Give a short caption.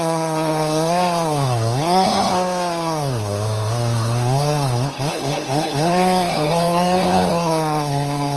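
Two-stroke chainsaw cutting into larch wood at full throttle, its pitch dipping and recovering as the chain bites.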